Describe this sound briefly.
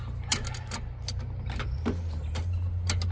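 Wrenches clicking and tapping on a brass line-set fitting as it is tightened onto the copper line: a dozen or so scattered sharp clicks.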